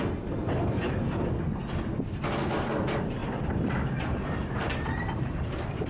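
Container freight wagons rolling past close by: a steady rumble of steel wheels on rail with repeated sharp clanks and knocks from the wheels and couplings.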